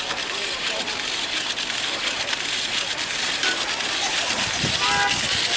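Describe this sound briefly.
Riding a chairlift.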